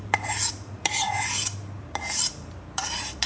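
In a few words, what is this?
spoon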